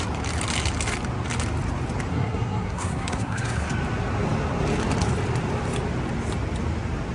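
Steady city-street traffic noise, a low rumble, with scattered light crackles from a crisp packet being handled.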